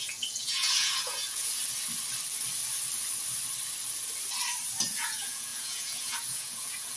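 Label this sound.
frying food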